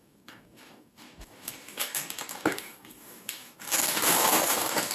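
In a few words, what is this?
baking paper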